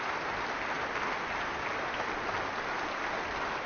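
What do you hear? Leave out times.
Large audience applauding steadily in a concert hall: a dense, even clapping.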